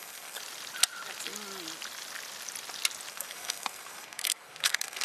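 Hot oil sizzling steadily in a cast-iron camp oven as battered fish deep-fries, with a couple of sharp clicks. More knocks and clicks come near the end.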